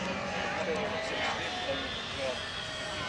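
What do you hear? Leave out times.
Ford Puma sprint car's engine revving hard on a timed run. The note climbs and drops back again and again as it changes gear and slows for the corners.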